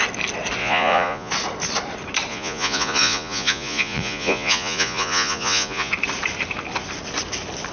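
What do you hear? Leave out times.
Close-miked chewing and crunching of minari (water parsley) stalks with grilled pork belly, a run of scattered small crunches and clicks.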